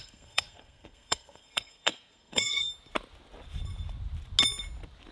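Hammer striking steel concrete-form stakes to loosen them: about a dozen irregular knocks, two of them ringing out metallically about two and a half and four and a half seconds in. A low rumble sounds between the last strikes.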